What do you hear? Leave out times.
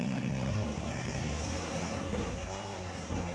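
Demolition derby compact car's engine revving hard, its pitch climbing and falling again and again as the car accelerates, backs up and changes direction.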